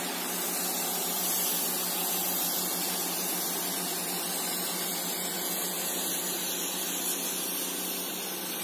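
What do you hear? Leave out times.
Borewell drilling rig and its truck-mounted air compressor running loud and steady, an even machine din.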